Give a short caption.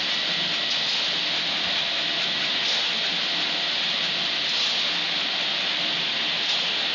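A drum mixer turning, its wet load tumbling and scraping against the drum in a steady hiss with scattered clicks.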